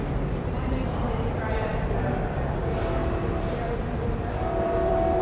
neoscenes: Nordic Film Fest reception